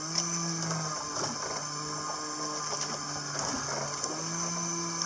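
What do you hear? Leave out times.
A small motor whining steadily.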